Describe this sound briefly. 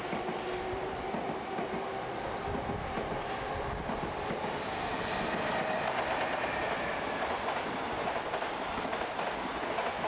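JR Freight container train passing at speed.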